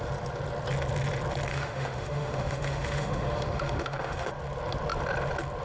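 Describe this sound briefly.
Road bicycle riding on asphalt: steady tyre and drivetrain hum with wind rushing over the bike-mounted camera's microphone.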